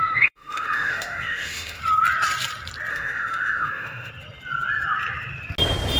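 Birds calling outdoors: a run of short, harsh calls repeated every second or so, with a brief break in the sound just after the start.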